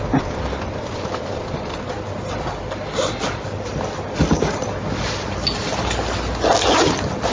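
Leather riding boot being handled on a workbench while elastic laces are threaded through its eyelets: rustling and scuffing with a few sharp knocks, the loudest cluster near the end.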